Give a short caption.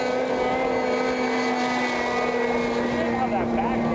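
Snowmobile engines running at a steady pitch.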